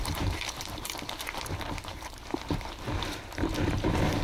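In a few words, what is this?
eating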